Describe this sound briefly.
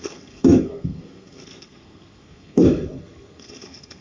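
Aerial firework shells bursting.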